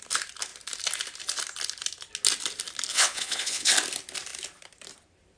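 A trading card pack's wrapper being torn open and crinkled as the cards are pulled out, a dense crackling that stops about four and a half seconds in.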